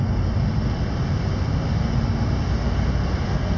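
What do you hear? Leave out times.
Pilot boat's engines running with a steady deep drone as it pulls away under power.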